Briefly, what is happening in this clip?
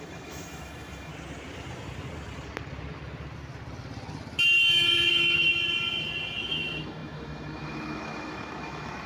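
Road traffic with vehicle engines running.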